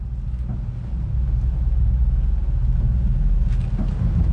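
Steady low drone of a catamaran's inboard engine running while the boat motors along.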